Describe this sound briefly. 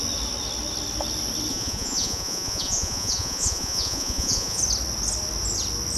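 Steady high-pitched drone of insects.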